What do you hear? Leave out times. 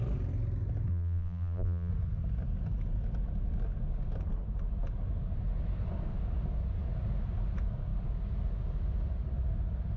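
Steady low rumble of road traffic and car engines close by, mixed with wind on the action camera's microphone.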